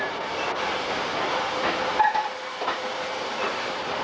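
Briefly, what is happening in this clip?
A wine bottling line running: the labelling machine's steady mechanical clatter mixed with many small clicks of glass bottles moving along the conveyor.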